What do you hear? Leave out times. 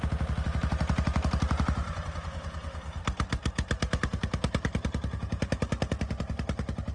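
Single-cylinder diesel engine of a sand-laden công nông three-wheeled farm truck running with rapid, even exhaust beats.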